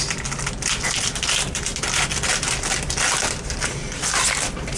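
Panini Prizm basketball trading cards being handled and flipped through by hand, crinkling and rustling in irregular bursts with a few sharper snaps as cards slide off the stack.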